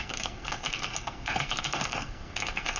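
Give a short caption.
Typing on a computer keyboard: quick, irregular keystrokes in runs broken by brief pauses.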